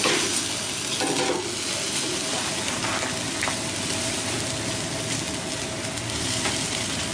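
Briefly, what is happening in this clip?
Crocodile tenderloin sizzling on a wire grill over charcoal, with steady small crackles.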